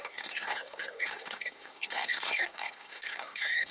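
Dishes and plastic cups clattering and clinking as they are handled in a dishwasher's racks, a quick run of small knocks with several short high squeaks among them.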